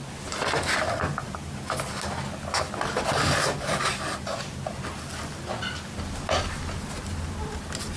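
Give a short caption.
Objects being set down and handled on a wooden workbench.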